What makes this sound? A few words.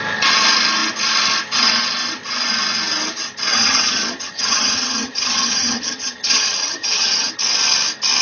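wood scraping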